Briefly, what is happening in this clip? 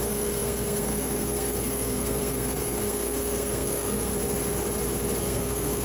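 Steady machine hum: an unchanging mid-pitched tone over even hiss, with no change in speed or load.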